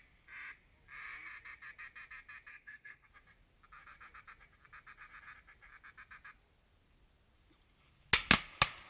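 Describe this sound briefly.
Duck call blown in rapid runs of quacking chuckles, broken by a few single drawn-out quacks.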